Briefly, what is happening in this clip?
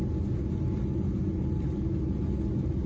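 Cabin noise inside a Boeing 787-9 taxiing on the ground: a loud, steady low rumble and hum from the engines at low thrust and the airflow, with a faint steady whine on top and no rise in power.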